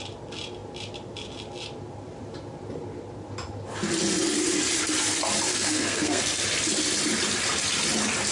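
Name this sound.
faucet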